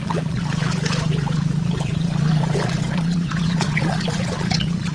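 Water splashing and sloshing as a man wades chest-deep through a muddy creek, with a steady low hum underneath.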